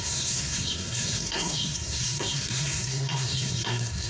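Sliced onions sizzling in hot cooking oil in a metal pressure cooker pot, stirred with a spatula that scrapes and knocks against the pot about six times.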